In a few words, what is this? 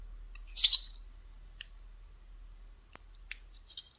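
lock cylinder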